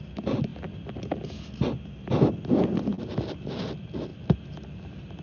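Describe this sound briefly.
Rustling and scraping close to the microphone, with many irregular light clicks: the sound of a handheld phone being handled.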